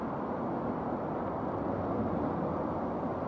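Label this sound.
jet airliner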